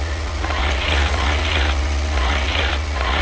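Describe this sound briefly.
Steady engine-like running of the miniature rice mill's belt-driven drive.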